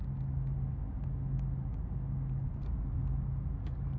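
A steady low mechanical hum over a rumble, dropping out briefly about once a second, with a few faint clicks.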